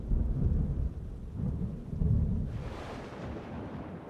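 Thunder rumbling low and rolling, then a hiss of rain that swells about three seconds in.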